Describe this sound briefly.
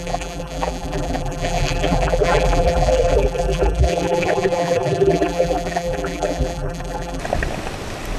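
Underwater sound picked up by a camera in its waterproof housing during a spearfishing dive.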